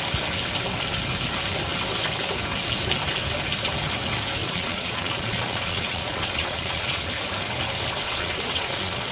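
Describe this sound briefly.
Water trickling steadily.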